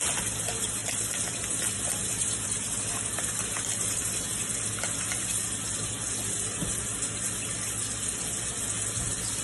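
A few faint ticks and rustles from a paper yeast packet being handled and tipped into a glass, over a steady low hiss.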